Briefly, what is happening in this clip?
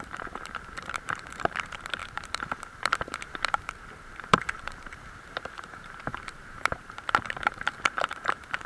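Heavy rain striking a waterproof camera case on a moving bicycle: dense, irregular sharp taps of raindrops on the plastic housing over a steady muffled hiss.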